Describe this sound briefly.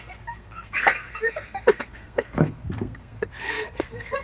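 People laughing and giggling in short bursts.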